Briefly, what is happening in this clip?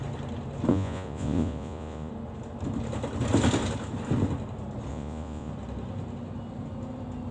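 Inside a moving Mercedes-Benz city bus: steady engine and road noise.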